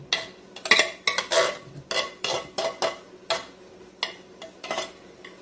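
A metal spoon scraping and knocking inside a tin can of kidney beans, spooning the beans and liquid into a blender jar: a quick irregular run of clinks and scrapes that thins out near the end.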